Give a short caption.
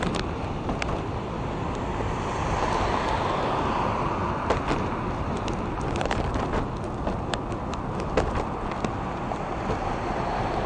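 Steady wind and road noise on the microphone of a vehicle riding at about 15 to 20 mph in wind and rain.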